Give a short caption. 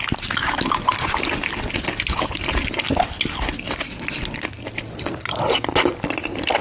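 Close-miked wet chewing of creamy white-sauce pasta with shrimp: sticky, clicking mouth sounds.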